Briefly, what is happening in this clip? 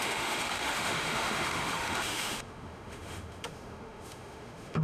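Cordless impact driver driving the screw of a large worm-drive hose clamp tight on ABS pipe, running in two spells.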